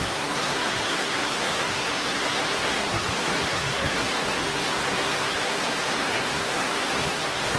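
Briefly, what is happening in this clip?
Steady rushing noise, like running or falling water.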